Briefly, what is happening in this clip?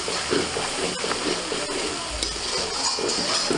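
Spice paste sizzling in mustard oil in a metal kadai while a flat metal spatula stirs and scrapes it around the pan, with a couple of sharp taps of the spatula on the metal. The paste is fried through and the oil has separated from it.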